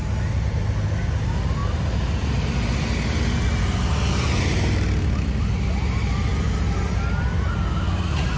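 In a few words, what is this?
motorcycles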